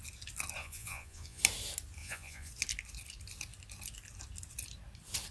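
German shepherd puppy chewing raw chicken with bones: faint wet chewing with scattered crunches and clicks, one sharper click about a second in.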